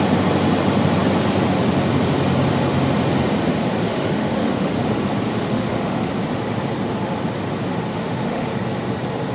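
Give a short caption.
Cessna 150's engine and propeller heard from inside the cockpit, a steady drone with airflow noise on final approach.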